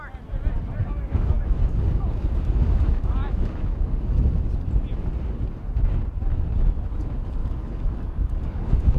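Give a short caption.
Wind buffeting the microphone.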